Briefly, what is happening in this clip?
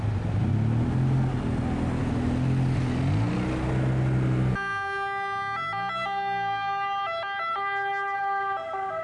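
Emergency vehicles' engines and city traffic, with sirens.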